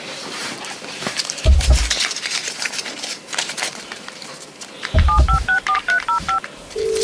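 Mobile phone keypad tones: a quick run of about ten touch-tone beeps as a number is dialled, then the ringback tone's double ring. Two low thuds come about one and a half seconds in and just before the dialling.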